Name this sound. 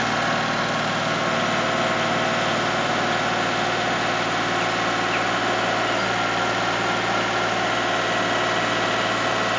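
tractor engine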